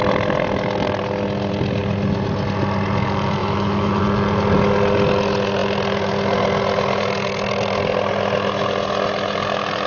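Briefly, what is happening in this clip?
Hughes 500 helicopter's turbine engine and rotors running as it flies in with a spray rig slung beneath and comes to a low hover. A steady, loud hum with a whining whir that holds for the whole stretch.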